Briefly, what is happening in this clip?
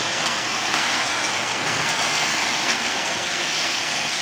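Betel nut polishing machine running: nuts tumble and rattle inside its rotating perforated steel drum in a steady, dense clatter.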